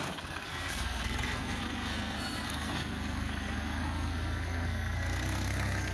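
John Deere loader tractor's diesel engine running. It grows louder about a second in, then holds a steady deep rumble that eases slightly near the end.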